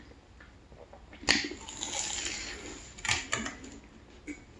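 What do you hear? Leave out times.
Close-up eating sounds of a flaky croissant.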